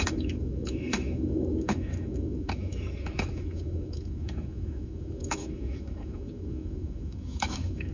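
Fingers picking and twisting at the sealed plastic cap of a milk bottle, giving scattered small clicks and scratches, with half a dozen sharper clicks spread unevenly through.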